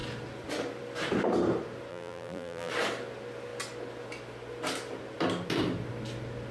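A few separate knocks and clunks of steel welding gear being handled at a steel post, the loudest about a second in, over a steady low hum.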